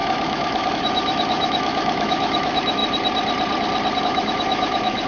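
2004 Subaru STI's turbocharged 2.5-litre flat-four boxer engine idling with a misfire on cylinder two, caused by an ignition coil that is not firing.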